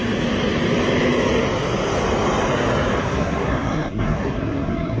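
Red fire engine's diesel engine running as it drives past close by, a steady loud rumble with tyre noise that is loudest about a second in and then eases as it moves away.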